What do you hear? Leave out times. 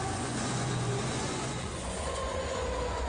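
Trains passing, heard across several recordings strung together: locomotive engines running, wheels on rail and horn blasts.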